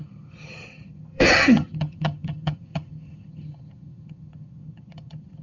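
A man coughing once, close to the microphone, about a second in, followed by a few light clicks at the computer.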